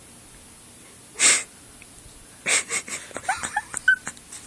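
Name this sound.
cat play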